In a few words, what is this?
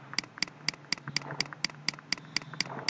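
computer mouse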